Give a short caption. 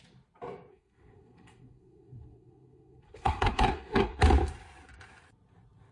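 Clicks and knocks of a glass electric kettle and crockery being handled on a stone kitchen counter.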